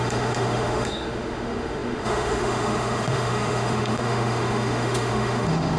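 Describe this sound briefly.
Baking-kitchen work sounds over a steady appliance hum.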